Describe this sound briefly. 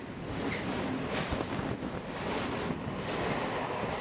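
Freight train running through a station.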